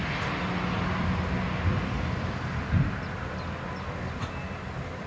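Distant thunder rolling as a long, low rumble, with two short thumps a second apart around the middle.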